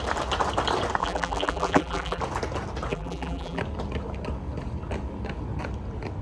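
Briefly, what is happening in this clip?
Audience applauding.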